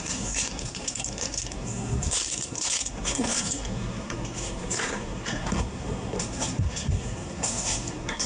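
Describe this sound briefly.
Packaging crinkling and rustling, with irregular knocks and thumps as items are packed into a cardboard carton.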